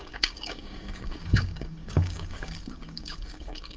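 Close-miked eating sounds: soft, wet, sticky clicks and smacks as sauce-coated bacon-wrapped shrimp is picked up with the fingers and chewed, with a couple of soft low thumps about halfway through.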